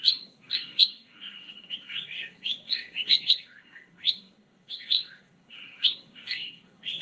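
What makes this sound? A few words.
bulbul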